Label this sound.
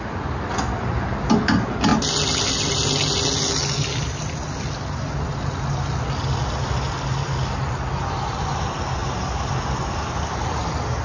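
fuel nozzle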